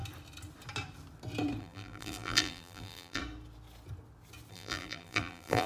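Irregular metallic clinks, knocks and scrapes as a freezer's reciprocating compressor assembly is rocked and tugged inside its cut-open steel shell. It is still held by the uncut discharge line, so it will not come free.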